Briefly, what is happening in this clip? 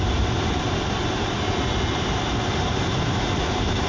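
Steady rush of air over the canopy inside a motorglider's cockpit in gliding flight, with a low buffeting rumble underneath.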